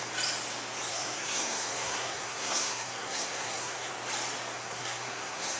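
Several 1/8-scale electric RC off-road buggies racing on a dirt track: a steady wash of motor, drivetrain and tyre noise, with brief high whines as cars pass.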